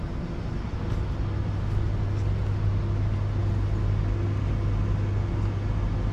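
A steady low machine hum that holds one pitch throughout, with faint higher tones over it.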